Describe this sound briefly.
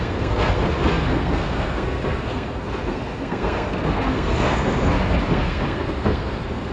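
HO scale model freight train rolling past, a steady rumble and clatter of wheels on the track.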